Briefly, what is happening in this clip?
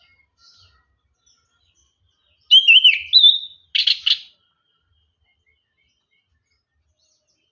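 Chestnut-capped thrush (anis kembang) singing in short bursts of rapid, high whistled and twittering phrases.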